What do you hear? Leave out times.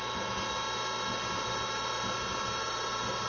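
Tsugami BS32C Mark II CNC Swiss lathe running its program with a spindle turning at steady speed: a steady mechanical whine made of several held tones, the strongest in the midrange, over a low hum.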